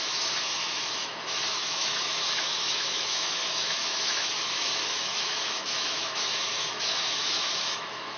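Water spray bottle misting hair: a steady hiss that breaks off briefly about a second in and stops near the end.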